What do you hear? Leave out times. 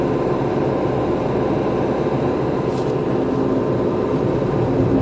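A car driving, heard from inside the cabin: steady engine hum and tyre noise.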